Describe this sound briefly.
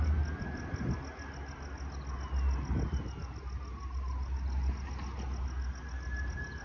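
An emergency-vehicle siren wailing.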